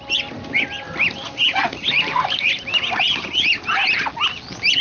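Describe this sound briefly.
A flock of ducks calling over one another as they crowd in for scattered grain.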